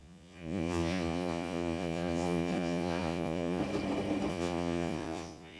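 Electra Microelectronic 900 washing machine's motor turning the drum for a wash tumble. A steady hum starts under half a second in, with a sharp click just after, and stops shortly before the end.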